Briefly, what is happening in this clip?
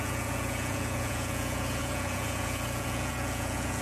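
Antique tractor engine running.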